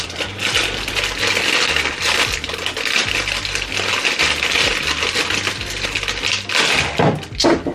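A clear plastic bag crinkling and crackling as hands work at it to pull it open, with a few louder, sharper crackles in the second half.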